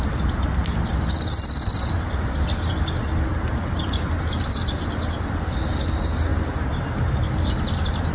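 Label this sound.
bird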